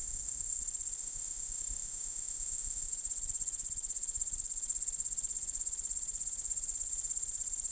Šlavantai, Lithuania - Grasshoppers
Grasshoppers chirping away in the evening. Recorded with ZOOM H5.